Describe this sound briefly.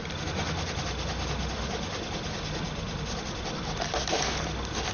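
A colouring pencil shading over a paper book page: a faint, scratchy rubbing of quick back-and-forth strokes, with a few brief louder strokes.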